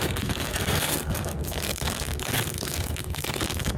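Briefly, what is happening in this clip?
Plastic poly mailer bag crinkling and crackling irregularly as it is handled and opened.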